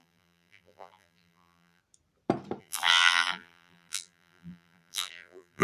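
A person drinking in gulps, then breathing out hard and breathy after the sip, with a few lip smacks, and a short burp near the end.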